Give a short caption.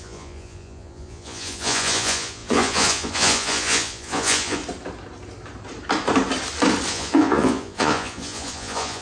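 Hands handling a plastic RC truck and its packaging: irregular clicks, knocks and rustles.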